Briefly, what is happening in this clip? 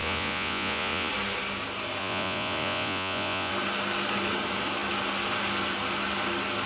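Steady low electrical hum with a hiss over it, unchanging throughout.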